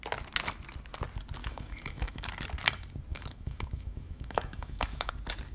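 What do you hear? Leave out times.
Close-miked crinkling and crackling.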